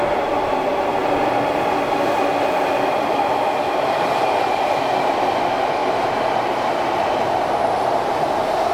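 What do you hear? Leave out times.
Odakyu 3000-series electric commuter train running through an underground station: a steady, loud rumble of wheels and running gear echoing off the concrete.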